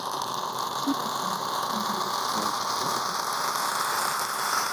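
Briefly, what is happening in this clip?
Stovetop moka pot on a gas burner, hissing steadily with a thin whistle as steam forces the brewed coffee up into the top chamber.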